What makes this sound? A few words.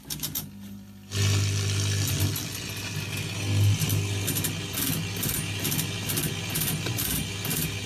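radio receiver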